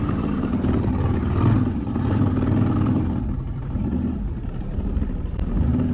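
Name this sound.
engine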